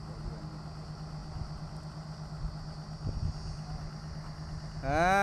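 Engine of a truck-mounted borewell drilling rig running steadily at idle with a low hum. Near the end comes a loud call under a second long that rises and then falls in pitch.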